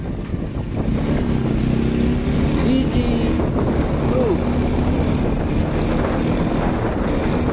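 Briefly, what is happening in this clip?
Wind buffeting the microphone on a moving motorcycle, over the low, steady drone of the engine and road.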